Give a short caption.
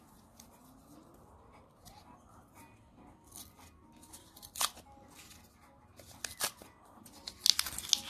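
Paper wrapper of a roll of 2-euro coins being torn and peeled open by hand: scattered crinkling and tearing with a few sharp clicks.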